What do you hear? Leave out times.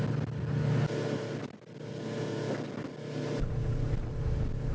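Boat engine running steadily at cruising speed, heard from inside the pilothouse cabin while underway.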